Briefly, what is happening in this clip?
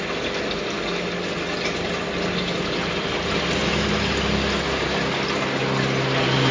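Steady trickle of water in a goldfish aquarium.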